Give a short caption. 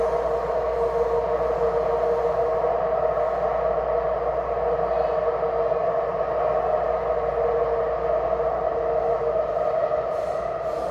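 Taipei Metro C371 high-capacity steel-wheel metro train running between stations, heard from inside the passenger car: a steady running noise with a constant hum of a few tones.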